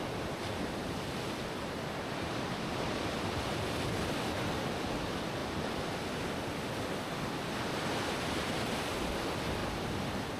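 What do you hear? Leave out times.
Sea waves breaking and washing up on a sandy beach, swelling and easing several times, with wind rumbling on the microphone.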